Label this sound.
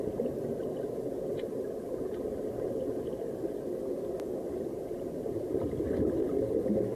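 air bubbles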